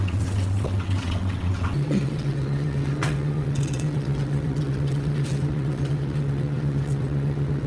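Soft rustles and light ticks of hands handling and arranging raw dough noodle strands on a floured paper sheet on a desk, over a steady low room hum.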